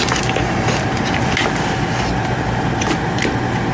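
A few faint, sharp clicks and taps of small objects being handled, the sharpest about one and a half seconds in, over a faint steady hum.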